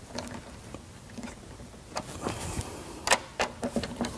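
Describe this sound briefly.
Light plastic clicks and taps as a speaker is held and its mounting screws are started by hand in a car's inner door panel.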